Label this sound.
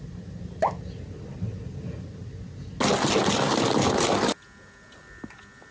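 computer keyboard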